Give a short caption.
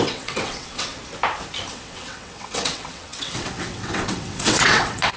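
African grey parrot splashing in a shallow sink of water, flopping in and beating her wings, in uneven bursts.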